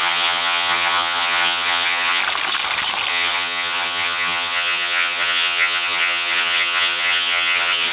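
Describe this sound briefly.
Whole red fish frying in hot oil in a pan, a steady sizzle full of fine crackles.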